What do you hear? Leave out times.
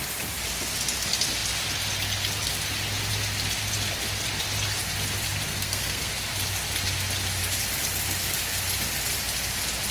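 Steady rain falling into a shallow puddle on pavement, the drops splashing on the water. A low hum comes and goes underneath.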